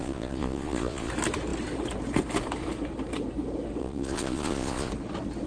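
Steady low, burbling hum of aquarium air pumps and bubbling airlines, with a few light knocks and crinkles as plastic fish bags are set on the tank tops.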